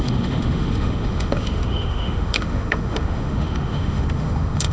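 Steady low rumble of wind on the microphone, with a few scattered small clicks and mouth sounds of people eating by hand.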